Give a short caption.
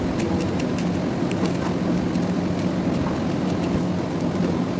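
A steady low machine hum, with a few faint clicks as a knife slits chilies open.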